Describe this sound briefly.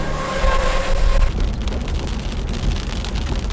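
Wind buffeting the microphone under the hiss of heavy rain in a thunderstorm. The sound changes abruptly several times as the shots cut.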